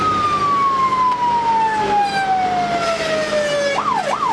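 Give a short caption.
Fire engine siren heard from inside the cab, alternating a slow wail (a quick rise.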